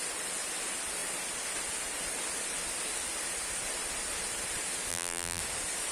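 Chicken deep-frying in hot oil: a steady, even sizzle.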